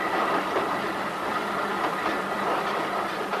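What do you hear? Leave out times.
A train running on rails: a steady rattle and rumble of carriages with the clickety-clack of wheels.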